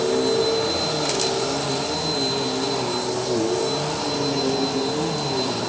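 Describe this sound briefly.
Upright vacuum cleaner running steadily on carpet: a constant motor hum with a thin high whine, its lower pitch wavering a little as it is worked across the pile.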